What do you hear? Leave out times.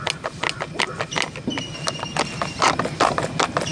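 Plastic pencil box shaken by hand.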